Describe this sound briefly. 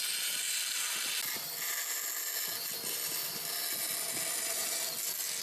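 Woodworking tools working on wood.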